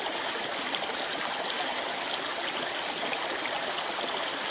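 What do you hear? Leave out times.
A jungle stream running steadily over rocks.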